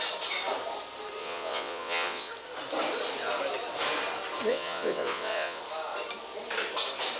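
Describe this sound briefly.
Restaurant clatter: plates, bowls and cutlery clinking and knocking in many short sharp clicks.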